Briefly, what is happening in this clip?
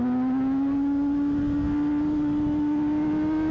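Honda CBR600RR's inline-four engine heard from the rider's seat, running at high revs under steady throttle, its pitch sinking slowly.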